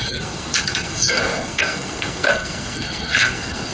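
Light metal clicks of a hand tool working the handlebar stem bolts on an e-bike, about half a dozen irregularly spaced clicks.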